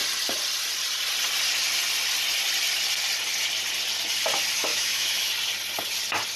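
Spinach, freshly added with a little of its cooking liquid, sizzling and frying in a pan with onion and tomato while a wooden spoon stirs it. The spoon knocks against the pan a few times, loudest near the end.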